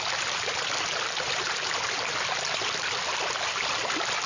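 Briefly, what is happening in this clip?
Steady rushing of water: an even, unbroken hiss of flowing floodwater.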